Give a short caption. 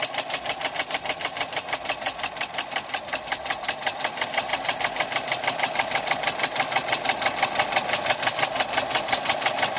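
Pedersen outsole stitching machine: its motor hums, a few single strokes click.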